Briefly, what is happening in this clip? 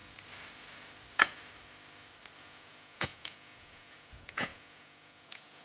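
Hand hoe chopping into loose soil.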